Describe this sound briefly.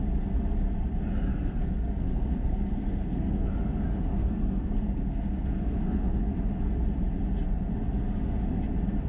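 Steady road and engine noise inside a moving car.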